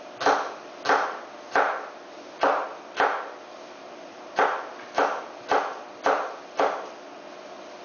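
Kitchen knife chopping onion on a wooden cutting board: about ten separate strikes, roughly two a second, with a short pause midway, stopping shortly before the end.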